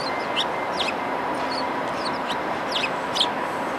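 Steady rumble of a diesel-hauled passenger train rolling slowly over station trackwork, with a faint steady tone. Short, high, downward-sliding bird chirps repeat throughout on top of it.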